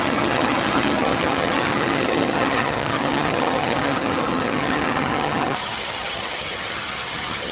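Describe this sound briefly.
F/A-18 Super Hornet jet engines running, heard in several cut-together stretches: first a steady rushing noise.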